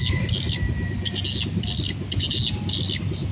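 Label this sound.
bird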